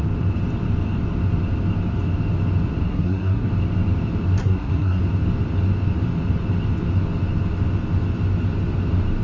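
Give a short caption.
Energy Kinetics EK1 oil boiler with Carlin EZ1 burner running: a steady drone with a low rumble and a few faint steady tones, reading about 49 to 52 dB on a sound meter.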